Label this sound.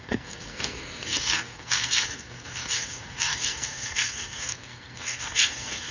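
trading cards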